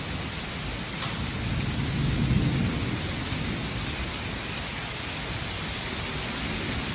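Steady rain falling through a thunderstorm, with a low roll of thunder that swells and fades about two to three seconds in.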